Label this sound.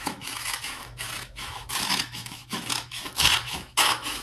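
scissors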